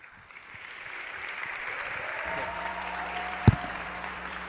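Audience applauding, swelling over the first couple of seconds and then holding steady. There is a single sharp knock about three and a half seconds in.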